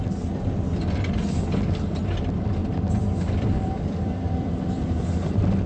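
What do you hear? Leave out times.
Caterpillar 320D2 hydraulic excavator's diesel engine running steadily under working load, heard from inside the cab. A few short knocks come from the bucket working the loose soil.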